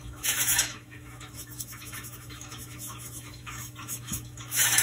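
Wet paintbrush working on paper and dabbing marker ink off crumpled tin foil: faint brushing and rustling, with two louder scratchy swishes, one about half a second in and one near the end.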